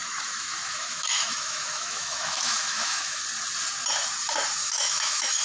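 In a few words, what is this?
ladle stirring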